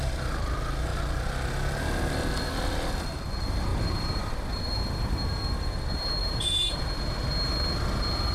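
Yamaha FZS V3 motorcycle riding along, its single-cylinder engine running under a heavy steady rumble of wind on the rider's camera microphone.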